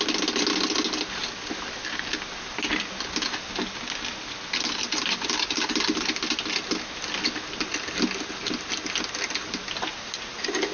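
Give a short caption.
Small hydraulic floor jack worked by hand under a sneaker: irregular clicks and knocks of metal and the shoe being handled.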